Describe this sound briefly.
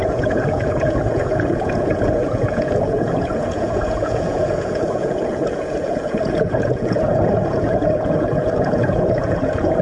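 Underwater ambience picked up by a diver's camera.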